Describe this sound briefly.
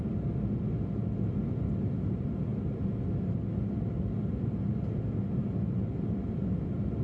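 Steady cabin drone inside a KLM Embraer E175 climbing after takeoff: low rumble of its GE CF34 turbofans and rushing air, heard at a window seat over the wing, with a faint steady hum above it.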